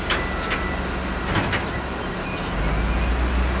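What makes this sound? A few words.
heavy machinery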